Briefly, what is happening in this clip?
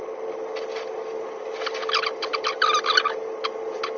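Bouts of squeaky rustling from a hospital bed, its mattress and sheets, as a leg is bent and rotated through passive stretches.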